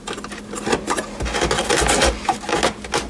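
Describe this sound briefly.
Blue plastic electrical junction box scraping and knocking against the cut edges of a drywall hole as it is pushed in: a tight fit.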